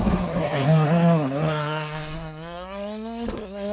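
Rally car engine through a hairpin: the pitch drops as it slows for the bend, then climbs steadily as it accelerates away. A sharp crack comes about three and a half seconds in.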